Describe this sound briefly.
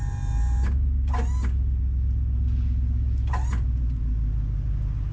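A tow truck driving with a vehicle in tow: a loud, steady low engine and road rumble.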